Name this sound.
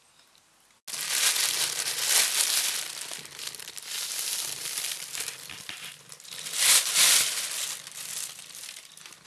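plastic bag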